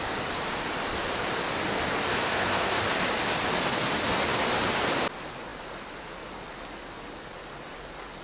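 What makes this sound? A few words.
river rapids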